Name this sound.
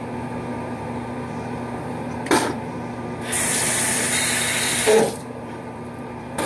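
water tap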